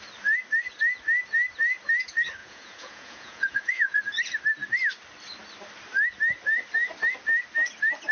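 Pet cockatiel whistling: a run of short rising whistle notes at about four a second, a wavering whistled phrase in the middle, then another run of the rising notes.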